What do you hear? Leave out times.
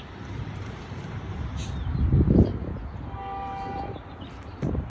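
Outdoor street ambience.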